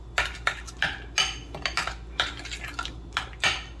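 Metal spoon clinking against a bowl while stirring spices into mayonnaise: a dozen or so quick, sharp clinks at an uneven pace, roughly three a second.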